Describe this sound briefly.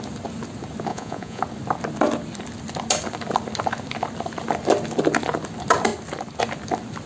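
Soaked, softened bar soap being lathered by hand into thick foam: continuous wet squishing and squelching with irregular small clicks and crackles of bursting bubbles, and a few sharper ticks.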